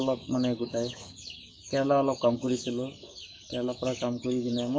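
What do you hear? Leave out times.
A flock of farm chickens clucking and chirping steadily in a poultry shed, under a man's voice.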